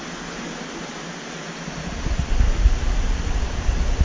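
Steady hiss of aquarium water circulation, a PVC return pipe jetting bubbly water into the tank. About halfway through, an irregular low rumble comes in and grows louder, like handling or wind noise on the microphone.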